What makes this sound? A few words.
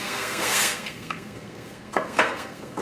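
electric motor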